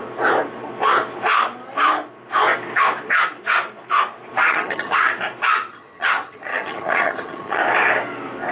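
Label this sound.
puppy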